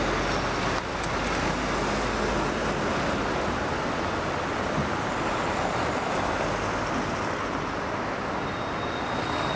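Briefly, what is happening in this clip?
Steady city street traffic noise, with the low rumble of a bus engine running close by.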